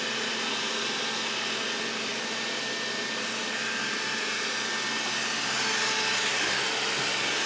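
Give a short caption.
Robot vacuum starting up.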